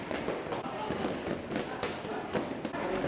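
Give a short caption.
Martial arts class training: punches and kicks striking pads in a stream of sharp, irregular cracks.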